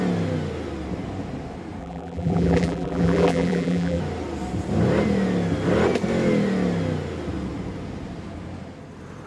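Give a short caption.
Audi RS 7's 4.0-litre twin-turbo V8 revved with the car in Park.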